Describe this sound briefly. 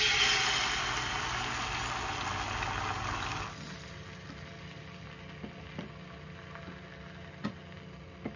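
A wooden spoon clicks and scrapes against a glass mixing bowl as the egg-roll fillings are stirred.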